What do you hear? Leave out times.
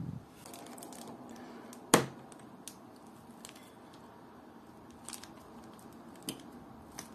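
Close handling noises on a watch crystal press and a plastic zip bag: light rustling and scattered small clicks.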